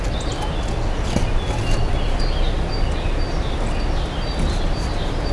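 Small birds chirping faintly in the background in short high notes, with a few light taps; near the end a woodpecker's beak knocks sharply on the wooden post.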